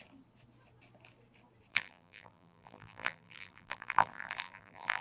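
Scattered light clicks and taps, the sharpest about two seconds in and a quicker run of them near the end, with soft rustling in between.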